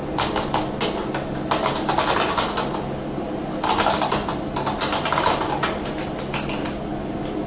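Typing on a computer keyboard: short runs of quick keystrokes with brief pauses between them.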